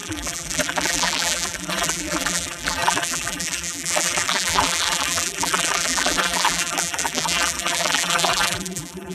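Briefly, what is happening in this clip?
Lumps of reused set cement crumbled and crushed by hand: dense, irregular gritty crunching and crackling as the chunks break apart.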